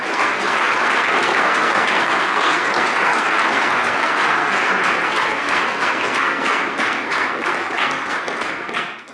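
Audience applauding, a dense patter of many hands clapping, which stops suddenly near the end.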